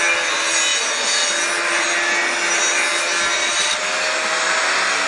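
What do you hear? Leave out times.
Electric angle grinder grinding on steel frame tubing: a loud, continuous grinding with a motor whine that dips and rises as the disc bites.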